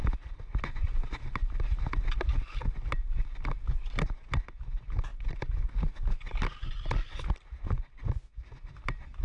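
Rapid, irregular clicks and knocks of dek hockey play heard close up on a player-worn action camera: footsteps on the plastic tile floor and the stick clacking on floor and ball, over a steady low rumble of wind and handling on the microphone.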